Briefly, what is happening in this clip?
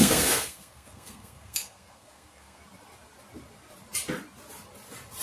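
A metal ladle scooping broth from a stainless steel stockpot and pouring it into a bowl.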